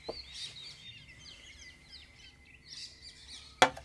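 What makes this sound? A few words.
birds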